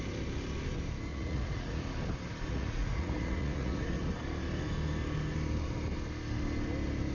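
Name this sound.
motorcycle engine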